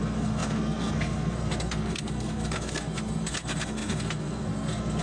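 Steady low machine drone, like an engine or power unit running, under frequent short sharp clicks and scrapes of a small steel hand tool working inside a machined steel bore.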